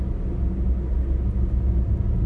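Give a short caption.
A car driving at steady speed.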